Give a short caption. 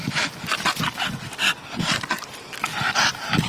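Staffordshire bull terrier panting hard while scrabbling in wood chips and leaf litter, with many short scuffs and rustles and a few louder low puffs of breath.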